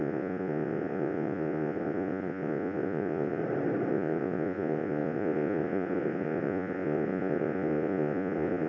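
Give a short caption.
Shaped noise from a customizable online noise generator, a deep, dull rush with its high frequencies turned off, layered with the generator's trees, ocean and wind background sounds.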